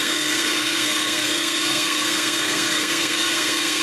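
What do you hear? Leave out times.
Small electric blender running steadily as it blends a few tablespoons of baked beans.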